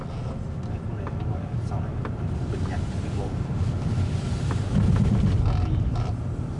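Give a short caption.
Steady low rumble of wind on the microphone and road noise while travelling along a street.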